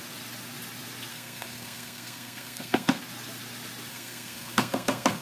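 Steady sizzle of food frying in a pan on the stove. About two and a half seconds in, a spatula knocks a couple of times against a glass mixing bowl, then several times in quick succession near the end.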